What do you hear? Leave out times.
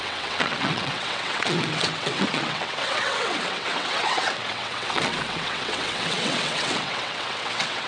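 Steady rain falling on a surface.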